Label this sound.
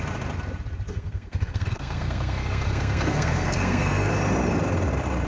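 vehicle engine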